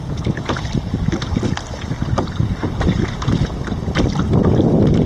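Wind buffeting the microphone with a low rumble that swells near the end, over small splashes and slaps of choppy water against a sit-on-top kayak.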